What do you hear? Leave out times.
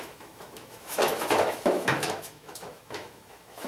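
Plastic ATV body panels knocking, scraping and rattling against the quad's frame and handlebars as they are lifted off, in irregular bursts.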